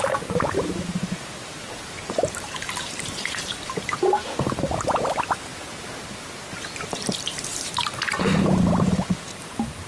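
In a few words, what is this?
water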